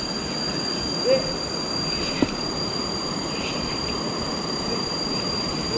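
Steady high-pitched drone of insects in the riverside forest over an even wash of river noise. A short low rising sound about a second in and a sharp click about two seconds in.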